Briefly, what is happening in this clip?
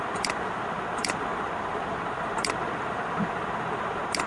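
Computer mouse button clicks, about eight single sharp clicks spread unevenly over the stretch.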